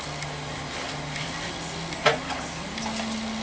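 A paintbrush striking a canvas hung on a wall: two sharp taps, the first near the start and the second about two seconds later.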